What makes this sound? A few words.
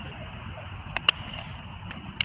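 clicks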